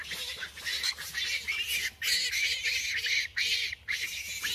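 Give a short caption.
Macaques screaming during a fight, loud high-pitched cries repeated with short breaks.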